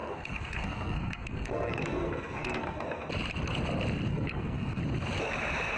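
Kayak paddle strokes splashing through choppy water, with wind buffeting the microphone and a few sharp clicks in the first few seconds.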